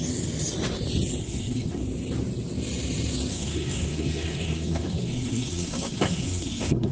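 Steady hiss of R-22 refrigerant gas at the gauge manifold and charging hoses, over the low hum of the air-conditioner's outdoor unit. The hiss cuts off suddenly about six and a half seconds in, followed by a few sharp clicks.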